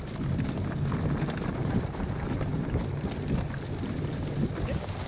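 Steady rumble and rattle of a dog-team training cart's wheels rolling over a leaf-strewn dirt trail behind the running dogs, with wind buffeting the microphone.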